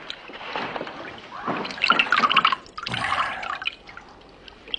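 Bathwater splashing and dripping as a man rises out of a full bathtub, loudest in a couple of bursts from about two to three and a half seconds in, then settling to light drips.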